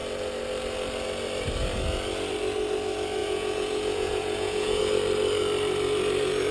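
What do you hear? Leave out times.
Align T-Rex 450 Pro electric RC helicopter in a scale EC135 fuselage flying: the steady whine of its motor and gears with the buzz of the main rotor, the pitch rising and falling as it manoeuvres.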